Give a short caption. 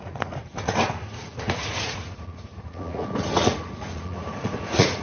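Cardboard shipping box being handled and pulled open by hand.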